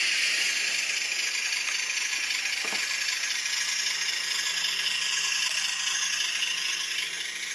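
HO-scale Broadway Limited Trackmobile rail car mover running on its DCC sound decoder, its diesel engine sound coming thin and rattly from the model's small speaker as it rolls along the track. A few light clicks are heard, and the sound grows fainter near the end.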